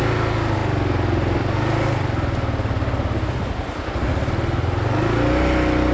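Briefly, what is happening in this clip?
Adventure motorcycle engine running under way, its pitch rising and falling repeatedly with the throttle.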